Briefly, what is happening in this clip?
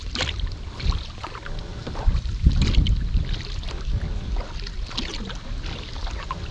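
Kayak paddle strokes in calm river water.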